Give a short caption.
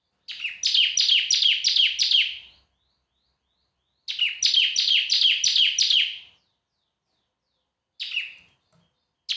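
Bar-winged prinia (ciblek) singing.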